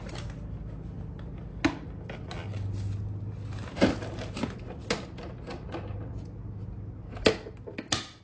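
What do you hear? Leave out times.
Plastic clicks and knocks from handling a cordless stick vacuum's clear dust bin as its latch and lid are worked and the bin is fitted to the vacuum body. The clicks come irregularly, with a few sharper knocks standing out.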